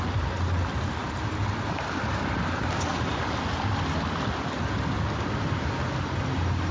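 Steady road-traffic noise: a low rumble of cars moving slowly past.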